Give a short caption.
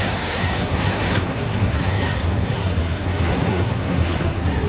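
Canadian Pacific double-stack intermodal freight train rolling past close by: a steady loud rumble of steel wheels on the rails.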